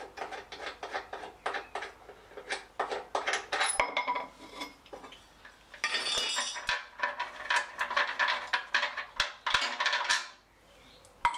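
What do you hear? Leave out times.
Metal clinks and scrapes as a rotary lawnmower's blade is worked loose with a ratchet wrench and the steel mower deck is handled.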